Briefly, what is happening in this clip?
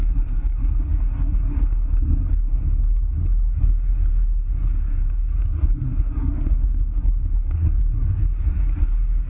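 Wind buffeting the microphone of a wing-mounted camera on a hang glider in flight: a steady, dense low rumble with a faint low hum underneath.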